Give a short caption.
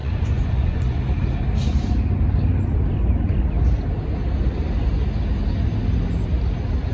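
Steady low rumble of vehicle noise.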